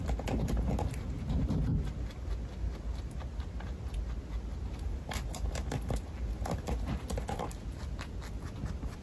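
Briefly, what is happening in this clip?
A rabbit chewing cabbage leaf.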